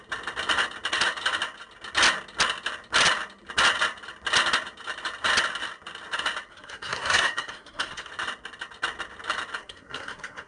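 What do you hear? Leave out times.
Camera rattling loose in a bicycle basket while the bike is ridden: a constant, irregular clatter of knocks and rattles.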